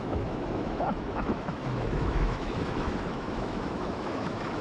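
Whitewater rushing and churning around a kayak running a small river rapid, a steady loud rush with wind buffeting the camera microphone.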